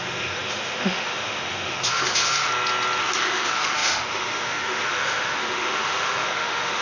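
Small electric motor of a cat tree's motorized wand toy humming steadily as it turns, switched to run all the time. A few brief crinkly rustles come from the foil-ball attachment as a cat bats and bites at it.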